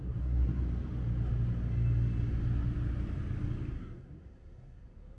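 A motor vehicle's engine passing by: a low engine sound that swells up about half a second in, holds for about three seconds, then fades away.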